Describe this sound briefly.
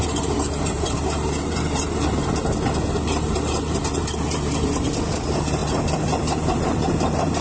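Komatsu PC450 crawler excavator's diesel engine running steadily while the machine travels over gravel on its steel tracks, with a continuous clatter over the low engine hum.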